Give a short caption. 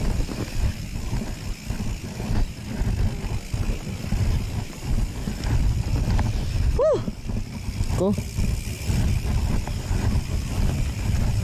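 Mountain bike rolling over a bumpy dirt trail, picked up by a handlebar-mounted camera: a steady low rumble full of small knocks and rattles from the tyres and frame.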